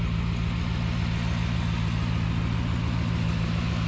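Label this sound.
car engine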